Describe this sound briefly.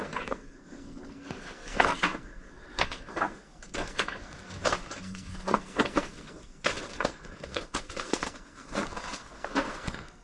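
A hiker's footsteps on rocky ground.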